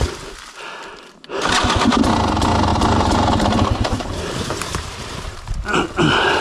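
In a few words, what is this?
dirt bike engine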